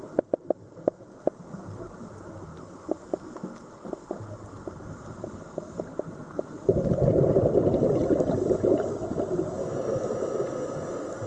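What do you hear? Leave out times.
A scuba diver's breathing heard underwater.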